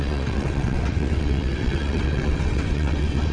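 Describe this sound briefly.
Empty open-top coal cars of a freight train rolling steadily past close by, steel wheels running on the rails.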